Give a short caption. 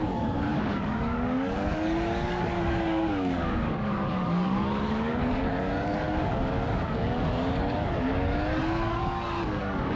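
BMW E36 drift car sliding through corners, its engine revving up and down in repeated swoops over a steady hiss of tyre squeal and skidding.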